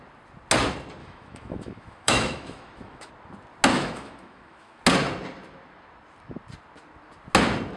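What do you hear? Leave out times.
A bat striking a Nexus City 64G plastic food-waste bin again and again in an impact test of the bin's robustness.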